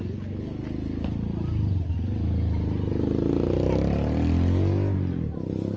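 A motor vehicle engine running close by, its pitch climbing from about two and a half seconds in and dropping away shortly before the end. People's voices are heard with it.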